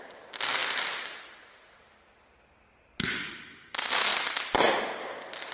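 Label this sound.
firework cake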